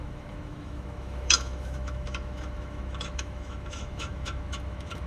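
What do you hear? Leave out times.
Steel wheel nuts being turned by hand onto a tractor's wheel studs, making light, irregular metallic ticks and clinks.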